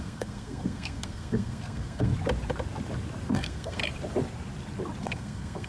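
Scattered soft knocks and rustles as a freshwater drum is handled in a landing net on a bass boat's carpeted deck, over a low steady rumble.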